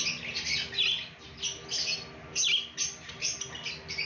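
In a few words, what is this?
budgerigar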